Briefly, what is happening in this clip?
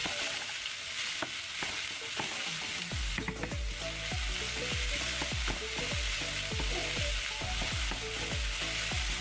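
Rice and green beans sizzling in oil in a nonstick frying pan, with a wooden spatula stirring and scraping through them in scattered light clicks over a steady hiss.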